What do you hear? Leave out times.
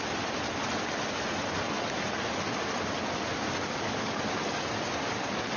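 Heavy rain pouring down steadily, a dense, even hiss that does not let up.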